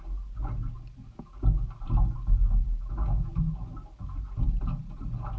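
Sea water slapping and sloshing against the hull of a small boat rocking on a chop, heard as irregular low thuds and rumble.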